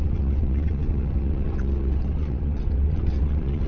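Mitsubishi Fuso large truck's diesel engine idling steadily, a low even rumble heard from inside the cab.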